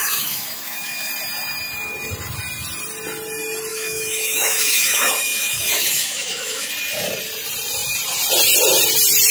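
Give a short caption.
Electric pressure washer running, its pump motor humming steadily while the water jet hisses against a car's side panels.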